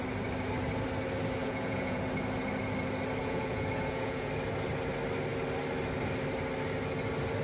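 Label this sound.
boat engine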